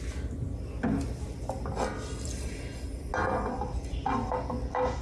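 A small nonstick pan knocking and clinking against the metal grate of a gas cooktop as it is handled, about five separate clinks, some with a brief ringing.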